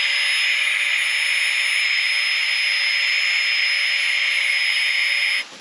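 Small battery-powered mini air pump on a sleeping mat's valve, running steadily with a high whine over the rush of air as it inflates the mat. It stops suddenly near the end.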